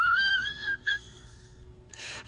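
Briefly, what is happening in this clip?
A man crying in a high, wavering falsetto wail, in several sobbing bursts with breathy gasps between.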